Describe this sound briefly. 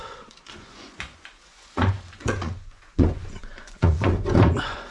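About eight uneven, heavy thumps and knocks from parts of a bus interior being pried off and pressed back into place.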